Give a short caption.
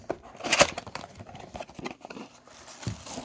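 A small cardboard box being opened by hand.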